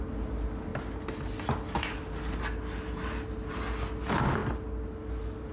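Cardboard gift box and paper shopping bag being handled: a few light taps and rustles, then one sharp thud about four and a half seconds in. A faint steady hum sounds underneath.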